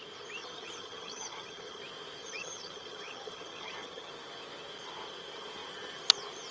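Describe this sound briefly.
Marsh ambience.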